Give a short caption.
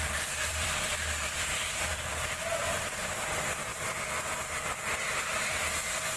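Wire-feed (MIG) welding arc burning steadily: a continuous crackling hiss as the wire melts into a part held in a lathe chuck, throwing spatter.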